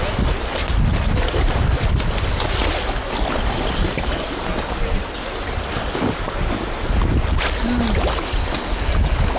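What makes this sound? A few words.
wind noise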